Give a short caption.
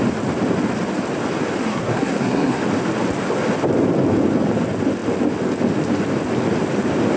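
Steady rain falling on a wet lawn and muddy ground: a dense, even patter with no single drops standing out.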